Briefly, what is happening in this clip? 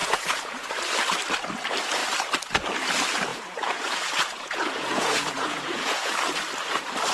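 Footsteps wading through shallow water, a splash and slosh with each stride in a steady walking rhythm.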